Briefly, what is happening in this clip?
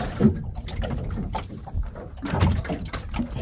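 Scattered knocks and clatter from a longline being hauled by hand into a small open fishing boat, over a steady low rumble.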